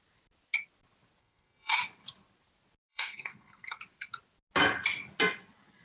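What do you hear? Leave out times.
A spoon clinking and knocking against a bowl and a cooking pot as chicken is spooned out of the bowl into a stew. The knocks come one at a time.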